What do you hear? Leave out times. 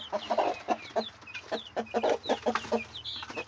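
Chickens calling continuously: a hen's clucks mixed with many rapid, high, falling peeps from young chicks.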